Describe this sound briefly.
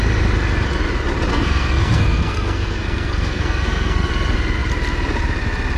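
Honda CRF250L's single-cylinder four-stroke engine running as the motorcycle is ridden, its pitch rising and falling repeatedly with the throttle.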